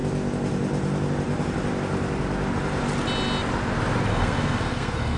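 Steady road traffic: motor vehicle engines running past, with a brief high-pitched tone about halfway through.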